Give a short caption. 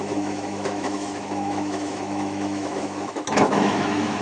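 Beko WMA510 front-loading washing machine with its drain pump humming steadily as it pumps out the prewash water, while the drum turns the wet laundry and water sloshes.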